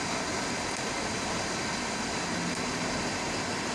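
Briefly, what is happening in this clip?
A car's engine and tyre noise as heard from inside the cabin while driving along a narrow lane.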